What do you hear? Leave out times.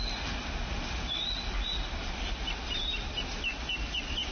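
Low, steady rumble of a distant locomotive approaching slowly.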